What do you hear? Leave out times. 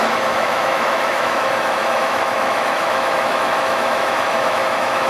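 Cincinnati Cinova 80 universal milling machine running steadily, its 5 HP drive and gearing giving an even mechanical whir with the knee under power feed.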